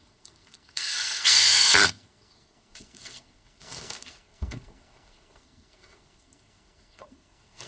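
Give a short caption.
Cordless drill-driver driving screws into wood in repeated bursts, the motor's pitch rising as it spins up each time.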